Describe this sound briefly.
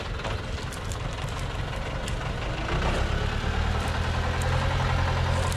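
Diesel engine of a Thaco truck overloaded with acacia logs, running under load as it moves over rough ground.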